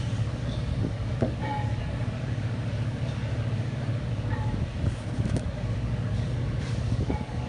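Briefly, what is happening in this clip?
Steady low mechanical hum with a constant tone above it.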